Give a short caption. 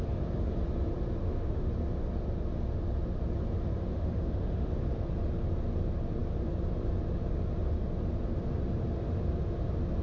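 Car ferry's diesel engines droning steadily under way, a continuous low rumble carrying through the deck.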